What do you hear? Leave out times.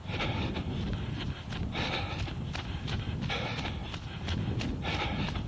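A runner's steady rhythmic footfalls on a snowy path.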